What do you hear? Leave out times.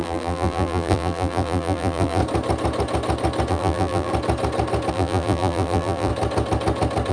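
Electric domestic sewing machine stitching steadily through a thick stack of quilted fabric and zipper binding, described right afterwards as a bit thick.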